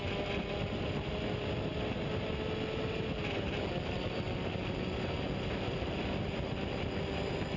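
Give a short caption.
Open-wheel race car engine heard from onboard, held at high revs under racing load.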